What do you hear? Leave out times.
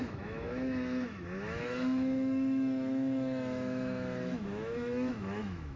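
Snowmobile engine running at a steady throttle.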